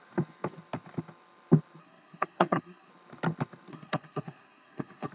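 Computer keyboard keys tapped in short, irregular runs as digits are typed in, over a faint steady electrical hum.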